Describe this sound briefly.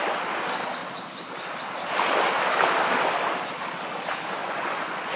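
Small waves washing onto a sandy beach.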